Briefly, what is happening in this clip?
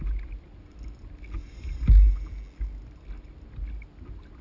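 Ocean water sloshing against a kayak hull, with a steady low rumble and scattered small knocks.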